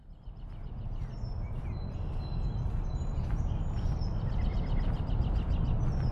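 Outdoor ambience fading in: a steady low rumble with small birds chirping and calling over it, in short high repeated notes.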